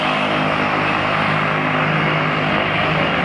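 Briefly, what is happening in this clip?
Cessna 208 Caravan's Pratt & Whitney PT6A turboprop running at low taxi power: a steady propeller hum and turbine hiss with a thin high whine over it.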